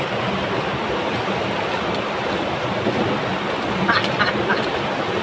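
Fast-flowing river rushing over rocks, a steady noise. About four seconds in comes a brief run of a few short sounds.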